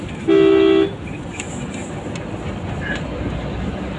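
A car horn sounds once for about half a second, a steady pitched toot, over the steady rumble of engine and road noise inside a moving car's cabin.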